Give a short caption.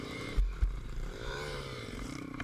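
SSR150 pit bike's single-cylinder four-stroke engine revving up and falling back again and again while riding a dirt trail, with rattles and knocks over the bumps.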